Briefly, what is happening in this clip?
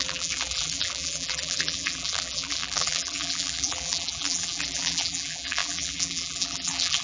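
Potato seekh kebabs frying in hot oil: a steady, dense sizzle and crackle.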